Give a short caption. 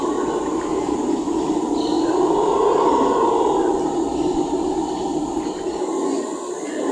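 A troop of red howler monkeys calling in a loud, drawn-out chorus of roars that swells and fades in waves.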